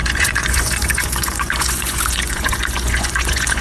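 Raw egg frying in a little oil in a frying pan heated only by the sun: faint, irregular light crackling and sizzling over a steady low hum. The sizzle is the sign that the pan is hot enough in the 47-degree heat to cook the egg.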